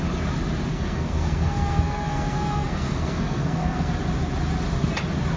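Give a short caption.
Steady low drone of engines and the wash of the sea heard from the deck of a large ferry under way, with a fleet of motorboats running close alongside in its wake.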